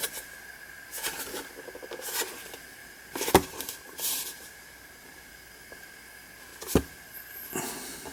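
Cardboard trading-card box and packaging being handled: scattered rustles and taps, with two sharper knocks about three and a half and seven seconds in.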